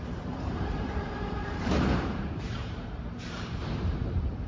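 Sliding doors of an 81-717/714.6 metro train shutting with a single loud bang about two seconds in, over the steady rumble of the train standing at the platform. A hiss sets in near the end.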